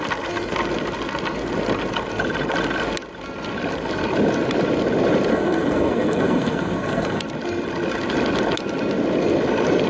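Steady rumble and crunch of wheels rolling along a gravel track, with scattered small clicks of stones; it dips briefly about three seconds in.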